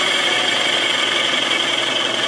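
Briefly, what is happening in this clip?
Metal lathe running, with a boring bar cutting a shallow recess in a spinning steel plate. A steady motor-and-gear hum goes on throughout, and a bright, ringing cutting sound rides over it in three stretches.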